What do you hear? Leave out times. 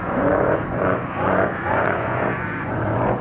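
Sand rail buggy engines revving hard in repeated bursts, the pitch climbing and falling as they accelerate up the dune.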